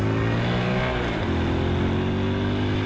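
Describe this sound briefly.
Honda Super Cub C125's single-cylinder engine and exhaust on the move, with wind noise over the microphone.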